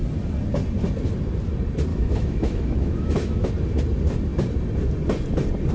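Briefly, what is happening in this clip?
Neelanchal Superfast Express passenger train running over a river bridge, heard from an open coach door. A steady heavy rumble of wheels on the track, with irregular clicks and clanks of the wheels passing over rail joints.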